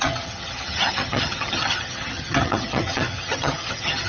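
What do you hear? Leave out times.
Steel slotted spatula scraping and knocking against a metal kadai as a thick masala of onions frying in butter is stirred, in irregular clinks and scrapes over a light sizzle.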